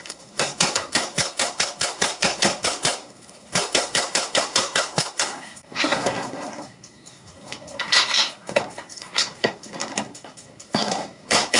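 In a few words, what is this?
hammer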